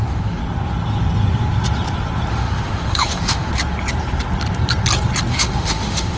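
A steady low rumble, with a run of sharp clicks starting about three seconds in as a raccoon's paws pick ring-shaped cereal pieces out of a person's palm.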